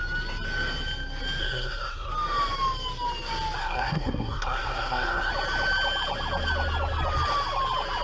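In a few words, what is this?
police siren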